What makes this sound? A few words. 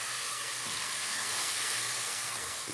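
sizzling food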